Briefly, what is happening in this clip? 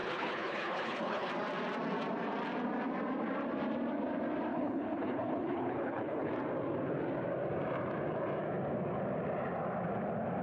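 Jet noise from a pair of Panavia Tornado IDS, each powered by two RB199 turbofans, flying overhead: loud and steady.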